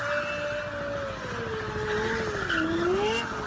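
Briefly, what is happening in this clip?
Lexus LFA's V10 revving up and down again and again while the rear tyres spin and squeal through donuts.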